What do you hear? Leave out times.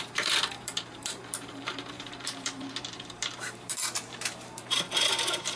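Irregular clinks and knocks of steel on steel: wrenches and clamp parts handled on a milling machine's table while the blade clamp is moved and the cutter is swapped, over a faint steady hum.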